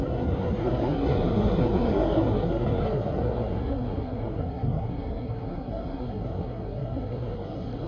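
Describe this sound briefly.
Sea surf surging and washing against the rocks below, with wind on the microphone.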